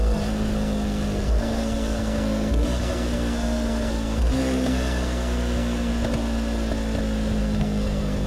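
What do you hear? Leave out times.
Kawasaki Ninja 500's parallel-twin engine, heard close to its twin-carburettor intake and exhaust, pulling through the gears.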